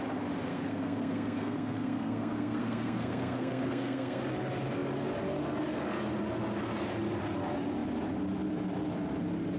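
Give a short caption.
Pro stock dirt-track race cars' V8 engines running hard as the field laps the oval, several engine notes overlapping and rising and falling in pitch, loud and continuous.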